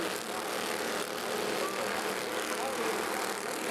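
Engines of a pack of Bandolero race cars running laps on the oval, a steady drone with voices over it.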